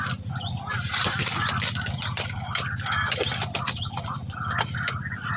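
A hooked tilapia splashing and thrashing at the muddy water's surface as it is pulled in to the bank and lifted out on the line, a run of sharp splashes and rustles through the middle seconds. Short animal calls repeat in the background.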